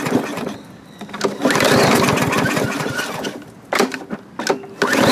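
Briggs & Stratton 140cc engine on a Craftsman M100 push mower being pull-started. The recoil starter is yanked repeatedly and the engine turns over without catching, with a couple of sharp knocks between pulls. The owner suspects contaminated fuel.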